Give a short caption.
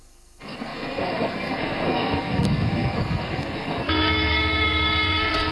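Indian Railways passenger train running, its wheels clacking over the rail joints.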